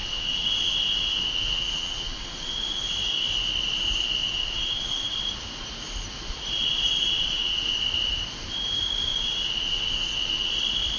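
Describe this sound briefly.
Insects, cricket-like, trilling continuously.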